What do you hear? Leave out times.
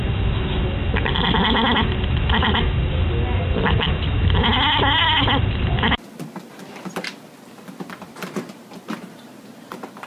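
Siamese-type cat yowling loudly at a window, a string of drawn-out, wavering meows.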